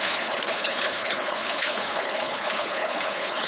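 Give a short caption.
Car driving slowly over a grass yard, heard from a dashcam inside the cabin: a steady running hum with a few scattered light clicks.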